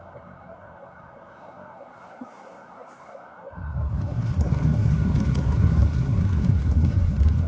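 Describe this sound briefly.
A siren-like steady tone with a quick repeating warble.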